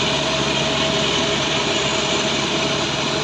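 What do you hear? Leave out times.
Kubota M6040SU tractor's diesel engine running steadily under load while it drives a rotavator through mud and water.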